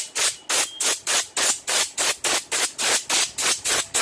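Compressed-air blow gun fired in short hissing bursts, about four a second, blowing dust off a motorcycle starter motor's armature.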